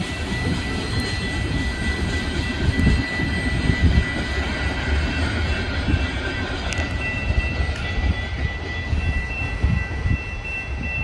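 BNSF freight train of tank cars rolling by, a steady low rumble of wheels on rail with a thin, steady high tone over it.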